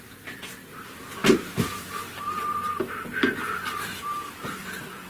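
Soft, faint whistling of a few short notes in a small room, with a few light clicks and taps around it.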